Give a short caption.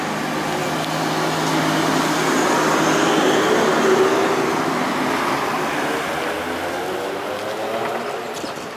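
Trolleybus running along a street amid passing traffic: tyre and motor noise that swells and fades several times as vehicles go by.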